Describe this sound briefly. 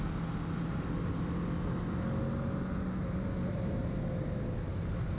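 Kawasaki Z650's parallel-twin engine running at a steady cruising speed, with small shifts in engine pitch.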